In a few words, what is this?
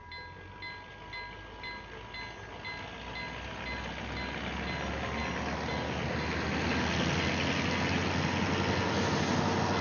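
level crossing bell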